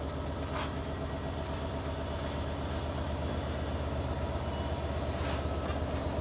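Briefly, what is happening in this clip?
Class 66 diesel-electric locomotives working heavy aggregate trains: the deep, steady note of the two-stroke V12 diesel under load, with wheels squealing and a few sharp knocks from the wagons. The sound grows louder as a locomotive passes close.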